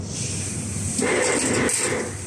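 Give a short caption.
Chain link fence machine at work, with wire spirals handled on its steel table.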